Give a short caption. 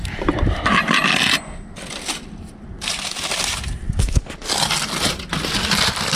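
Aluminium foil crinkling and scraping in uneven bursts as a foil packet is handled and opened.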